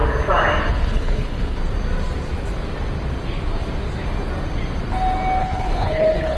Poznan, central train station - station to station
(binaural) going from platform 3 through a tunel under the old station building to the west station. train announcements, hurrying passengers, rumbling suitcases, trains idling. (sony d50 + luhd pm01 binaurals)